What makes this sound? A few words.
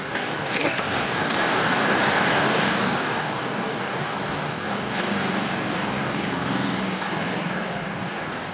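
motor vehicle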